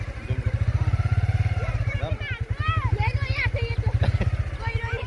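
Voices of people calling out to each other while swimming in a river, over a steady low rumble that pulses rapidly.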